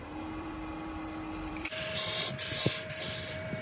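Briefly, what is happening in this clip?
Wood lathe spinning a large ash table-leg blank while a spindle gouge cuts the shoulder from square to round, a steady hum under rough cutting noise.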